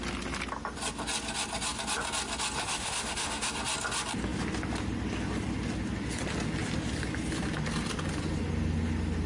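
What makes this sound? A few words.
onion chopping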